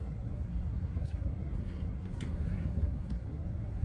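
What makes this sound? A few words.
chewing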